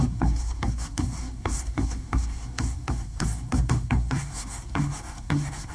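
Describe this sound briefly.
Chalk writing on a chalkboard: a quick, irregular run of short taps and scrapes as a word is written out letter by letter.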